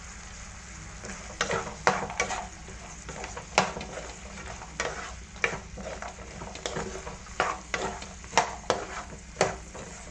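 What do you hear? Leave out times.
Spatula stirring and tossing fried mutton pieces with onion and capsicum in sauce in a non-stick frying pan.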